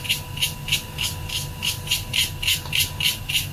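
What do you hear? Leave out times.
Short, quick strokes of a flat wisp watercolour brush flicked across Arches 140 lb watercolour paper to lay down fur strokes.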